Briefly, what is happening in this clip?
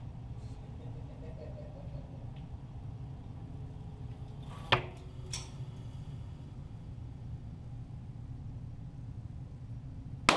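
.22 Walther GSP target pistol shots, each echoing off the range walls.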